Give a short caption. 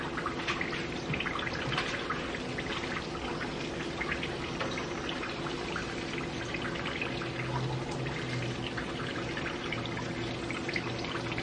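Egg rolls deep-frying in hot vegetable oil: a steady bubbling, crackling sizzle over a faint steady hum.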